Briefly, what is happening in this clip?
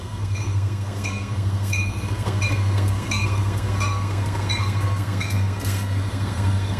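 Norfolk Southern diesel locomotive sounding its horn in three blasts, long, short and long.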